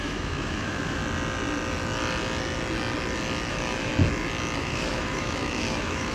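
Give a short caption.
Corded electric dog grooming clippers running steadily with a constant motor hum while shaving a poodle's curly coat.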